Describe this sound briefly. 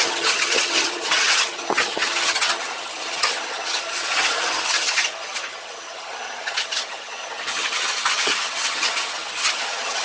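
Plastic grocery packaging crinkling and rustling as packets are pulled out of a cloth tote bag and set down on a table, with scattered sharp crackles and clicks throughout.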